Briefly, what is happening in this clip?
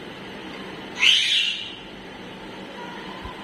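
Green parakeet bathing in a glass of water.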